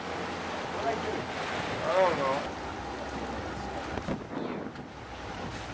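Wind noise on the microphone and water rushing past a moving boat, with a low steady engine hum underneath. A voice is heard briefly about two seconds in.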